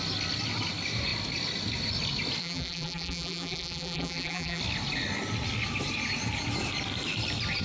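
Outdoor ambience of insects: a steady high-pitched buzz, with a few faint chirps over it.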